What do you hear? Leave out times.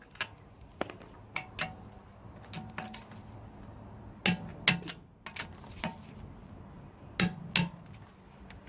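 A wrench clicking sharply on the wheel nuts, about twenty single clicks with pauses between.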